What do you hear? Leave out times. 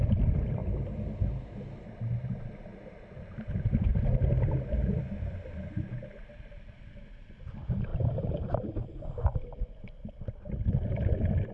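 Scuba diver breathing through a regulator underwater, heard through the camera housing.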